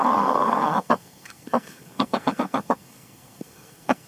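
Domestic hens clucking. A louder drawn-out sound fills the first second, then come short clucks in quick runs, a burst of about six near the middle and three more near the end.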